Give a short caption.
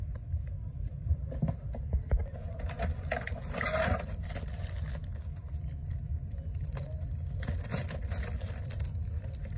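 Handling noises as an RC car is unpacked: a paper instruction leaflet rustling and a small clear plastic bag crinkling, in short irregular bursts over a steady low hum.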